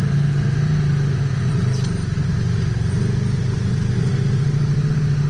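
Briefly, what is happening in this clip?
Polaris RZR XP 1000 side-by-side's parallel-twin engine running at a steady speed, with a constant low drone and little change in pitch.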